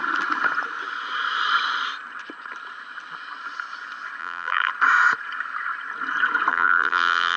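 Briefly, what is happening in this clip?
Scuba breathing heard underwater.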